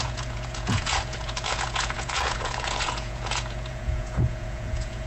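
A trading-card pack being torn open by hand, its wrapper crinkling and crackling in irregular snaps, with a steady low hum underneath.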